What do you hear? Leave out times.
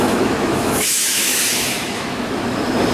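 Athens Metro Line 1 electric train pulling into the platform and slowing to a stop, with a loud, steady rumble of wheels and running gear.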